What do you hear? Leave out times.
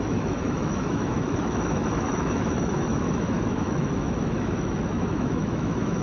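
Helicopter running steadily overhead: loud, unchanging rotor and engine noise with a thin high whine.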